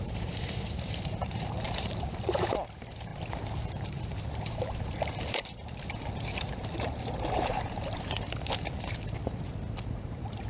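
Shallow seawater lapping and trickling over a pebble shore, with two sharp knocks about two and a half and five and a half seconds in.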